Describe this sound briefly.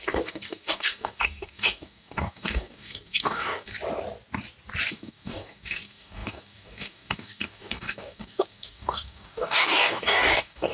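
Close-miked eating sounds: a run of small wet clicks and squelches as rice and curry are mixed by hand and chewed.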